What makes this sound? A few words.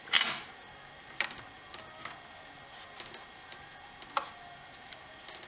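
spark plug socket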